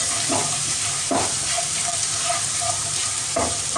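Finely chopped garlic and cumin seeds sizzling in hot ghee and oil in a kadai, stirred with a spatula that knocks against the pan about a second in and twice near the end.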